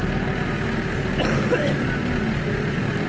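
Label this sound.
background noise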